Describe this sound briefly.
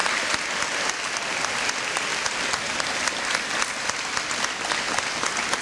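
Sustained applause from a large crowd, many hands clapping steadily.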